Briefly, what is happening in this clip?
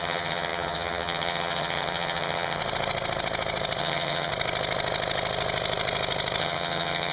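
British Seagull 40 single-cylinder two-stroke outboard motor running steadily in a test tank, its propeller churning the water.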